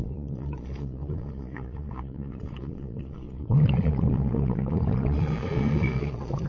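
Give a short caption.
Scuba diver breathing through a regulator underwater.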